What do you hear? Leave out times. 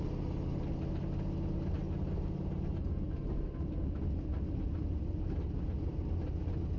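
Loud in-cabin engine and exhaust sound of a cammed 351 Windsor V8 Fox-body Mustang with forward-facing headers, cruising on the street.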